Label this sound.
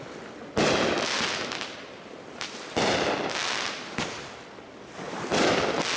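fireworks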